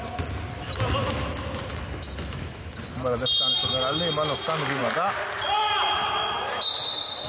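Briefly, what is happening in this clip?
Basketball being dribbled on a hardwood court, repeated bounces echoing in a large, near-empty arena, mixed with players' voices calling out on court.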